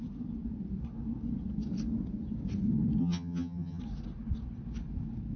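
Thin laser-cut plywood kit sheets being handled and slid over one another on a cutting mat, with scattered light clicks and taps of wood on wood. A low steady hum runs underneath.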